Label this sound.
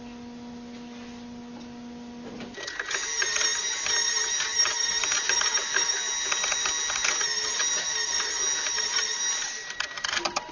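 clicks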